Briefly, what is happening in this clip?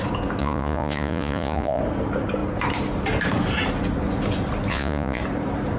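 Milk pouring from a carton into a glass blender jug full of fruit.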